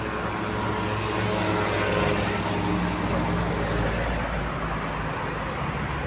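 Road traffic: a vehicle's engine and tyres rising as it passes, loudest about two seconds in, then fading to a steady rumble.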